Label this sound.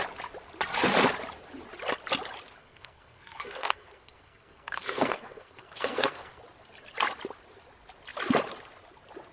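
lake waves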